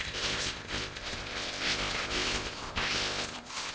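Rustling and crinkling of plastic trash bags and loose items being rummaged through, with a few sharp clicks and knocks among them.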